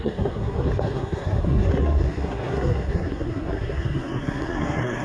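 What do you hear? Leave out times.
Strong wind blowing across a phone microphone: a steady rushing noise, heavy in the low end, driven by an approaching dust storm front.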